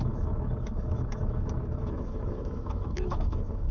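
A car's engine and road noise heard inside the cabin through the dashcam microphone: a steady low rumble, with a few faint clicks and a brief sharp tick about three seconds in.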